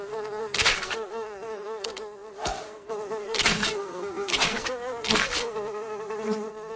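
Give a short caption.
A fly buzzing steadily, its hum wavering slightly in pitch, broken by repeated short, sharp clicks and knocks.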